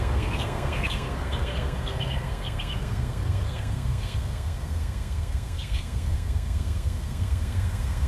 Traffic Sound, Birds singing, Aircraft flying through
Zoom H2n MS +XY